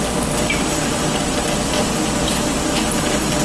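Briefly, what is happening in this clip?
A thin stream of tap water trickling into a stainless steel sink, with scattered light clicks and splashes as a cat paws at the falling water.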